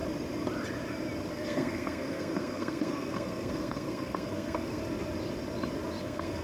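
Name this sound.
ambience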